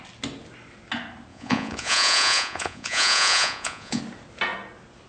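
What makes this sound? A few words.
grease gun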